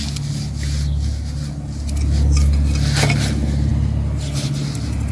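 Long-reach hose grip pliers clicking and scraping against a metal hose clamp on a coolant hose, a few sharp metal clicks, one just after the start and one about two and a half seconds in, over a steady low hum.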